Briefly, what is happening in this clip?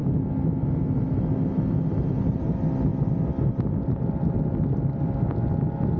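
Kawasaki Ninja 400's parallel-twin engine running at a steady cruise.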